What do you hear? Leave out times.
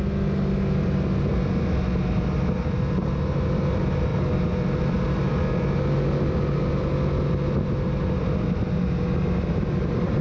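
Sport motorcycle engine running steadily at road speed while riding, its pitch drifting slightly up and down with the throttle.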